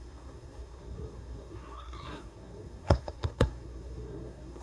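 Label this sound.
kitten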